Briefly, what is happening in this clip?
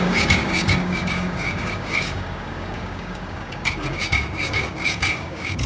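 A hand file scraping along the steel teeth of a 1950s Disston keyhole saw blade held in a vise, cleaning up the teeth. It goes in several bursts of quick back-and-forth strokes.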